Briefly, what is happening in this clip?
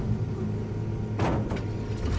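A vehicle engine idling steadily, with several sharp knocks over it.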